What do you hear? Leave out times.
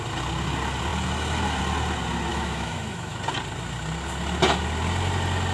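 Case 580K backhoe loader's four-cylinder diesel engine running.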